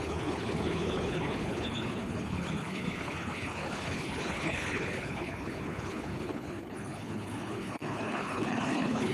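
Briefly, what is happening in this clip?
Diesel engine of a Niigata NFB6W asphalt paver running steadily while it lays hot-mix, with trucks and other road traffic passing close by in several swells.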